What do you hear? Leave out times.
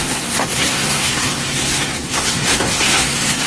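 Plastic bubble wrap crinkling and rustling in irregular small crackles as it is handled and held against window glass, over a faint steady hum.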